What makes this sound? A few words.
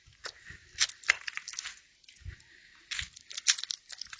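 footsteps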